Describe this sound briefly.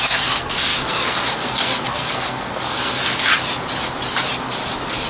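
Aerosol can of tyre shine hissing as it sprays onto the tyres and wheel arches, in long bursts with short breaks.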